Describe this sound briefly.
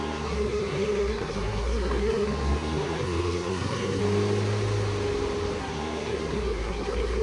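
Built turbocharged Subaru Forester XT flat-four with an FP Green turbo revving on a chassis dyno. The engine note climbs in pitch, drops back and climbs again several times as it runs up through the gears.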